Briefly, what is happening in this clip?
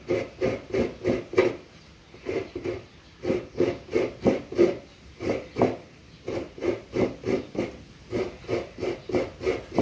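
Coconut half scraped by hand against the toothed metal blade of a seat-mounted coconut grater (kudkuran), shaving out fresh coconut meat.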